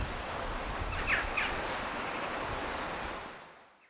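Outdoor ambience: a steady rushing noise with some low rumble, with a few short bird chirps about one to one and a half seconds in, fading out near the end.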